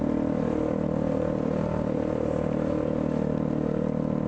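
Motorcycle engine running steadily at low speed, holding an even pitch, heard from the rider's seat.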